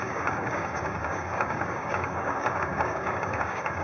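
Steady running noise of a passenger train heard from inside a sleeper compartment, with scattered small clicks over it.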